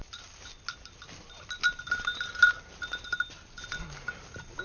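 A springer spaniel's bell jingling in quick, uneven bursts as the dog works through the cover, loudest about two to three seconds in, over rustling steps in grass and dead leaves.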